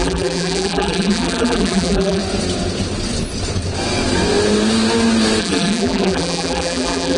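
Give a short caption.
BMW E30 rally car's engine heard from inside the stripped cabin, driven hard: it revs up again and again and drops back between pulls.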